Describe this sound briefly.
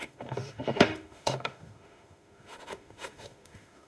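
Pine boards and a steel square being handled on a wooden workbench: scattered knocks, taps and rubbing as cut lines are marked out by hand.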